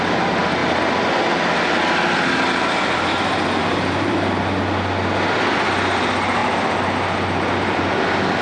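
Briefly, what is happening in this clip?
Class 150 Sprinter diesel multiple unit pulling out of the station: its diesel engines running under power with a steady low drone and wheels on the rails.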